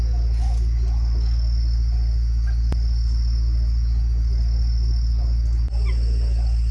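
Steady high-pitched insect drone of a tropical forest over a deep steady hum, which is the loudest thing, with a few faint, short bird notes and two brief clicks.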